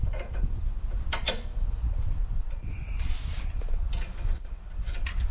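Scattered light clicks and knocks of hands and tools working on an engine, with a short hiss about three seconds in, over a steady low rumble.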